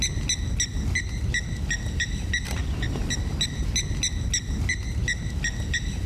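A bird calling a rapid series of short, high, clear notes, about three a second, over the low rumble of wind on the microphone.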